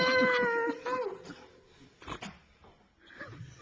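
A man's voice holding one long, high sung note into a microphone for about a second; after it stops, only quieter, short scattered sounds follow.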